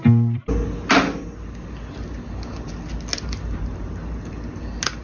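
An egg knocked once against the rim of a frying pan, a single sharp crack about a second in. A few faint clicks of the shell being handled follow, over a low steady room hum.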